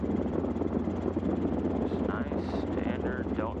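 Robinson R22 helicopter's piston engine and main rotor running steadily in cruise flight, heard from inside the small cockpit as a loud, even drone with a constant low hum.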